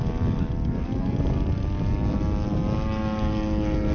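Radio-controlled model airplane's engine and propeller droning as it flies overhead, the pitch climbing at the start and then holding fairly steady.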